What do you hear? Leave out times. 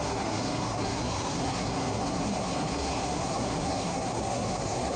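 Steady hum and hiss inside the carriage of a Kawasaki Heavy Industries C151 MRT train standing at an underground station platform.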